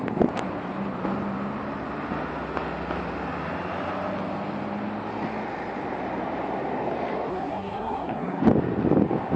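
Road traffic on a city street: a steady rush of passing cars, with a low engine hum standing out from about a half to five and a half seconds in.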